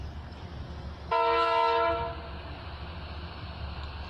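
A commuter train's horn sounds one blast about a second long, a little over a second in, over the train's steady low rumble.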